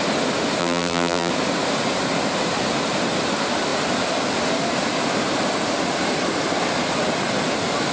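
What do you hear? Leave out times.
Athirapally Falls in heavy flow: the loud, steady rush of a broad waterfall's water crashing down onto the rocks, unchanging throughout.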